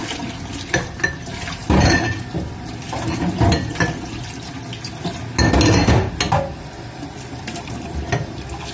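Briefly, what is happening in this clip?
Hot tap water running over glass jars in a stainless-steel sink as they are rinsed one by one, with glass knocking and clinking against the other jars and the sink.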